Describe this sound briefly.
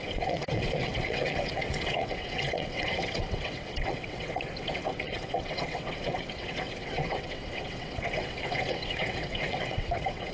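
Water rushing and gurgling along the hull of a racing canoe under way, with the uneven splash of paddle strokes.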